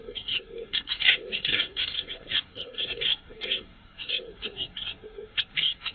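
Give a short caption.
Songbird nestlings begging in the nest.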